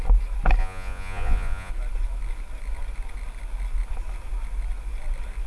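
Wind buffeting the microphone of a camera on a moving bicycle, a steady low rumble, with two sharp knocks close together near the start.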